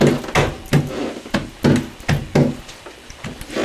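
Footsteps feeling their way down a flight of stairs in the dark: a run of uneven knocks, about two or three a second.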